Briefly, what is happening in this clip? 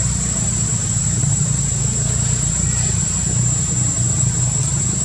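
Forest ambience: a steady, high-pitched insect drone over a low, steady rumble.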